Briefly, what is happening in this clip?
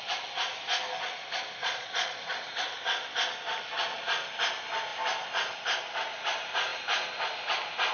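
MTH Premier O-gauge Jersey Central camelback 4-6-0 model locomotive's Proto-Sound 2 sound system playing steady rhythmic steam chuffing as the model runs.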